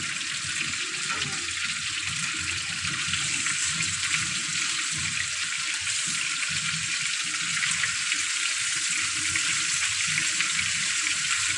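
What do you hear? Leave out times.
Chicken pieces pan-frying in a nonstick frying pan: a steady sizzling hiss with irregular crackle.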